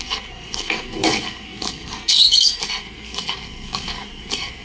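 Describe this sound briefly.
Knife chopping fresh mint and coriander on a wooden board: a run of short, evenly spaced knocks.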